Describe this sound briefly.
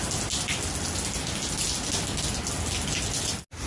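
A rain shower falling steadily on a wet concrete rooftop terrace and potted plants, a dense, even patter of drops.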